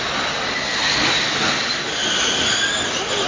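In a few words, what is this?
race car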